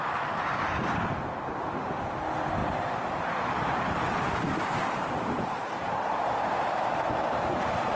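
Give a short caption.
Motorway traffic going by at speed: lorries and cars passing one after another, their tyre and engine noise swelling and fading as each goes past, with wind buffeting the microphone.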